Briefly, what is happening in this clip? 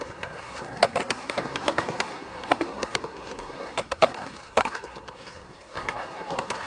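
Skateboard wheels rolling on concrete, broken by many sharp clacks and knocks of the board hitting the ground and a concrete ledge.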